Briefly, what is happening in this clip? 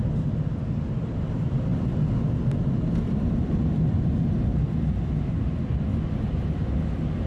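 Car wash air-dryer blowers running: a loud, steady rush of air, heard from inside the car's cabin.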